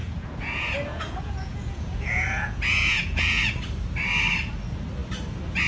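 Andean cock-of-the-rock giving a series of short, harsh squawking calls, about half a dozen, spaced roughly half a second to a second apart.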